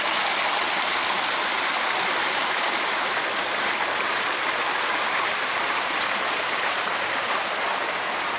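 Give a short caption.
Small waterfall running high after several days of heavy rain, pouring off a rock ledge and splashing onto the rocks below: a steady rush of falling, splashing water.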